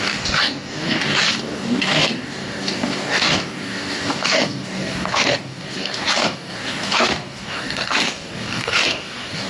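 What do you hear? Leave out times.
Fillet knife strokes slicing along the inside of an alligator gar's tough scaled hide, separating skin and flesh.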